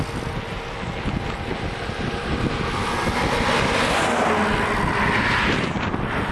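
Wind rumbling on the microphone of a moving bicycle. A car in the oncoming lane swells into a rushing pass about three and a half to five and a half seconds in, then fades quickly.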